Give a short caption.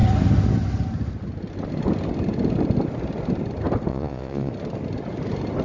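Motorcycle engine running as the bike is ridden along a road, its pitch rising and falling with the throttle.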